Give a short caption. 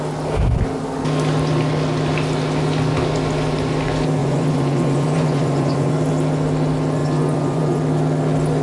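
Sunflower oil sizzling steadily around petulla dough frying in a pan, with a steady low hum underneath.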